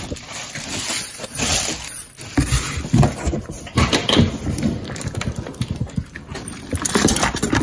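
Bubble wrap and cardboard box flaps being handled as a packed box is unpacked: irregular crinkling, rustling and light clicks, with a louder rustle about seven seconds in.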